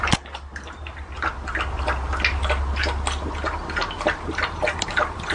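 Border terrier puppy lapping water from a bowl: a quick, irregular run of short wet laps and clicks. Two sharp knocks come just at the start, the second the loudest.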